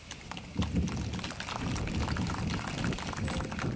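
Wind buffeting the microphone: a heavy, uneven low rush that strengthens about a second in, with scattered crackles.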